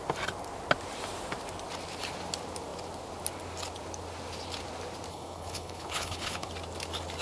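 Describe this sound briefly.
Wood on wood at a Finnish candle (split-log torch).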